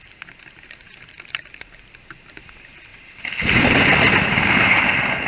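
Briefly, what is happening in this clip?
Steady rain, with drops ticking sharply on the camera housing.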